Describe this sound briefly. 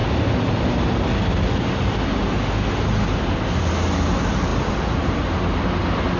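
Electric metro train passing close by: a steady rumble of wheels on the rails with an electric whine that falls slowly in pitch.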